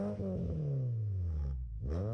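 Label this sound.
car exhaust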